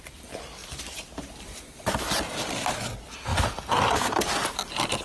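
Cardboard pizza box being opened and handled. Rustling and scraping start about one and a half seconds in, with a sharp click about a second later.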